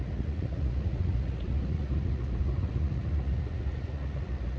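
Steady low rumble of wind and sea, with no distinct events.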